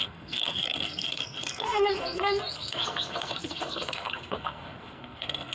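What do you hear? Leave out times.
A toddler being washed in a plastic tub.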